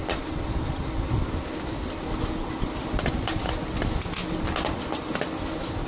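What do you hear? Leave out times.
Scattered clicks and taps of plastic and metal as an HP LaserJet 4515 fuser unit is handled and worked on with a screwdriver. A steady low hum runs underneath.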